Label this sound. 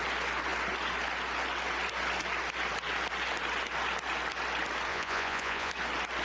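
applause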